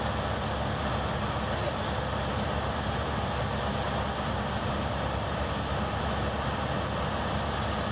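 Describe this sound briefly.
Helicopter in cruising flight heard from inside the cabin: the engine and rotor make a steady, loud drone with a low hum beneath it.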